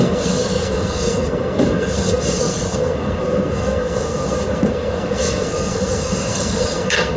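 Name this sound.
cloth wiping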